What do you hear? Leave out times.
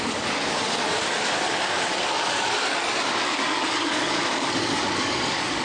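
A car passing on a wet road, its tyre hiss swelling to a steady rush and slowly easing off, over the sound of rain.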